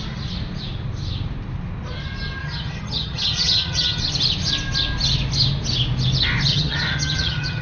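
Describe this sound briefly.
Small birds chirping and calling, a mix of quick high chirps and short whistled notes.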